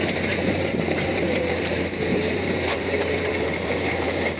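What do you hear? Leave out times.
Crawler bulldozer working, its diesel engine running under load with the pitch slowly rising and falling, over a continuous metallic clatter from the steel tracks.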